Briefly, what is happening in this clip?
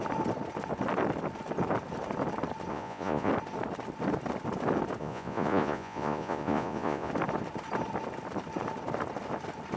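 Hoofbeats of several Standardbred harness horses trotting and pacing on a dirt track: a dense, uneven patter of hoof strikes over a steady rush of running noise. A faint, thin, steady tone sounds underneath for most of the time.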